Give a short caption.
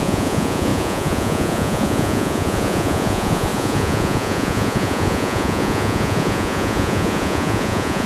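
Fast mountain river rushing through whitewater rapids: a steady, unbroken rush of water.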